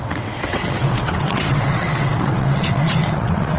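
A rabbit being lowered into a plastic bucket, its feet and claws scrabbling and knocking against the plastic in a few short scrapes and clicks, over a steady low hum.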